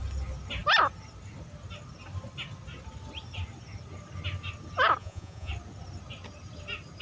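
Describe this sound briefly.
Female grey francolin calling.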